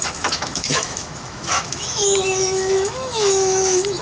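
A dog whining: after a few faint clicks, one long steady whine of nearly two seconds starts about halfway in, with a brief lift in pitch in the middle. The dog is eager for a lure held just out of its reach.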